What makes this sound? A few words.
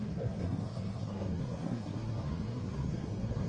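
background noise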